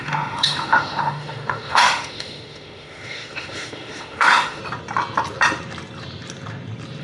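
A ceramic plate clinking and tapping as rice is eaten from it by hand: a scatter of sharp clinks with soft scraping between, the loudest about two seconds in and again about four and a half seconds in.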